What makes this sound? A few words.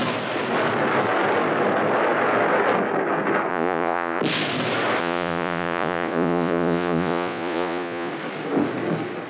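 crow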